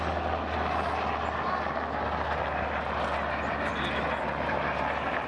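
Military helicopter flying low past and away, with a steady turbine and rotor noise. Its low rumble fades by about halfway through.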